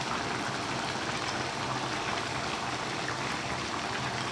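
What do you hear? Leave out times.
Pork humba's dark braising sauce simmering in a wok, a steady soft bubbling hiss.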